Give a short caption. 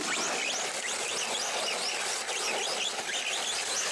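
Arrma Senton 3s BLX RC truck's brushless motor and drivetrain whining, many short rises and falls in pitch as the throttle is worked, with tyre noise over mud and stones.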